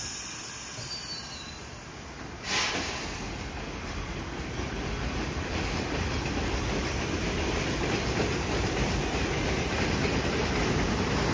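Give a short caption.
R62A subway train running past on the elevated steel structure.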